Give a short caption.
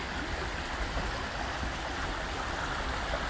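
Shallow brook running over stones: a steady rush of flowing water.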